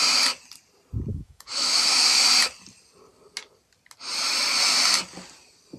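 Three long breaths of about a second each, blowing out thick vape clouds, with a short dull bump about a second in.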